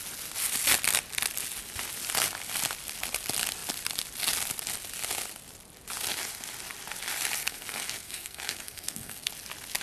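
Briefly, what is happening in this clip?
Plastic packaging being handled and unwrapped.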